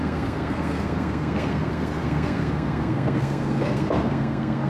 Soundscapes > Urban
A work crew demolishing a house. An excavator tears away at the structure as various other machines and trucks work to haul away the debris. Lots of crisp crunching. Eventually the excavator is able to push the house down while the other workers cheer and celebrate.
outside, crunch, wood, ambience, loud, urban, work, machinery, noise, city, crash, field-recording, destruction, bang, demolition